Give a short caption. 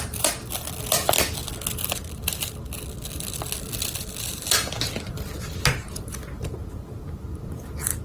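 Paper sticker sheets being handled and stickers peeled off their backing: a scattering of short, crisp paper clicks and crackles.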